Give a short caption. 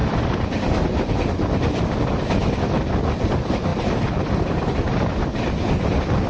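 Steady running noise of a passenger train's coach rolling along the rails at speed, heard from the open doorway, with wind buffeting the microphone.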